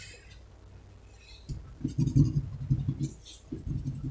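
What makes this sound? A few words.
crayon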